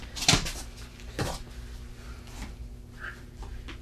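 Two short, soft knocks or rustles from two people moving on a foam wrestling mat, about half a second and one and a half seconds in, then quiet room tone.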